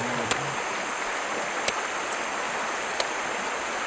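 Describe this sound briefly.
Steady rush of a stream running over stones, with a few sharp clicks and brief low murmurs of voices.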